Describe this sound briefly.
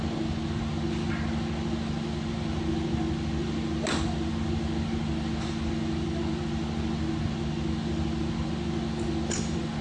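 Sharp clicks of golf clubs striking balls.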